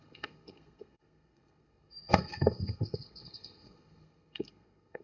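Footsteps and a handful of knocks and scuffs, loudest about two seconds in. At the same moment a small bird sings a high note followed by a short trill.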